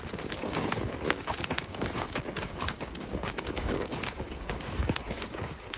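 Horses' hooves clopping on a dirt and gravel trail: an uneven run of steps from several horses moving along.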